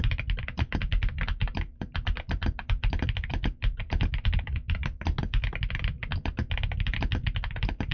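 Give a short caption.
Redragon K686 Pro SE mechanical keyboard with Outemu HiFi linear switches and dye-sub PBT OEM-profile keycaps being typed on quickly and continuously.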